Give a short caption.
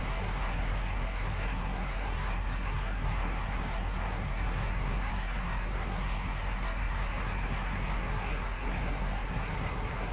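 Steady low rumble and rushing noise aboard a moving passenger ferry: the ship's engines droning under the rush of wind and water.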